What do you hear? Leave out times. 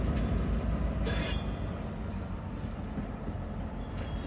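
Buffalo & Pittsburgh Railroad diesel locomotive 2003 rolling slowly past at close range.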